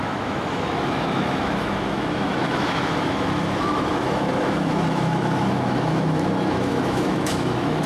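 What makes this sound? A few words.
road traffic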